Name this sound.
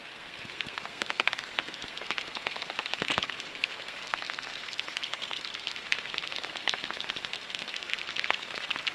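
bat echolocation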